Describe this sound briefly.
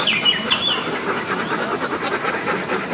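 Beauceron dogs panting steadily and rapidly, quick rhythmic breaths.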